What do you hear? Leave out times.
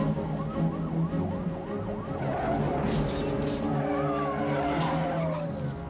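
Film car-chase soundtrack: a police car's siren wailing, tyres skidding and vehicles running.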